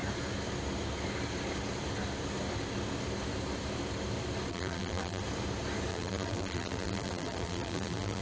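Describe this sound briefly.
Caterpillar C13 ACERT diesel engine of a NABI 40-SFW transit bus running at a steady pace, heard from the rear seats inside the bus with a continuous low drone and cabin noise.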